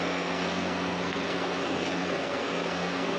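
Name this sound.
vehicle engine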